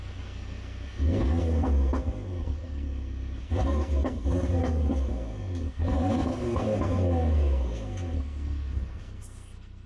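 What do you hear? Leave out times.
Audi RS3's five-cylinder engine running.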